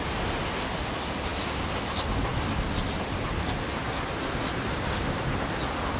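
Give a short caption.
Saddle tank steam locomotive hauling a goods train and approaching. Its steady exhaust and running noise grows gradually louder, with no distinct beat.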